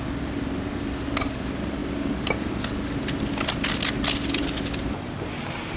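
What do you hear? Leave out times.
Kitchen handling sounds: scattered light taps and rustles of ingredients on a wooden cutting board over a low steady hum.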